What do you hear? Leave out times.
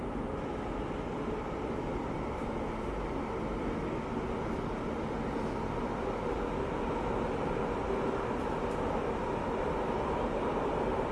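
Cabin noise of a Singapore Downtown Line MRT train under way.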